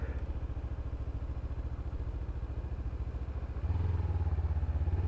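Kawasaki Ninja 300 parallel-twin engine running at low revs on light throttle, with a steady low firing pulse that gets a little louder about four seconds in.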